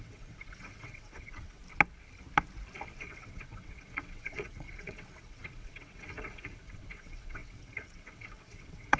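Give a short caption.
Paddles stroking through the water of a two-person outrigger canoe, with water sloshing and slapping against the hull. Sharp, irregular knocks and splashes sound over a steady low rumble.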